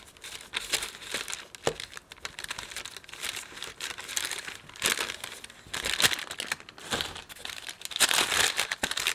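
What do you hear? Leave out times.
Parchment paper crinkling and rustling as a log of cookie dough is rolled and shaped in it by gloved hands.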